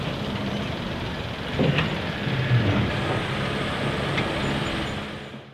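Scania V8 truck engine running while the hydraulically raised tipper body empties milled asphalt, a steady engine note under a rushing, rattling slide of loose material; it fades out near the end.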